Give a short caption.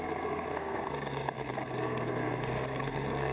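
1979 Kawasaki Invader 440 snowmobile's two-stroke engine running steadily under way.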